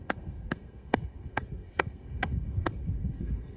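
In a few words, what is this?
clicking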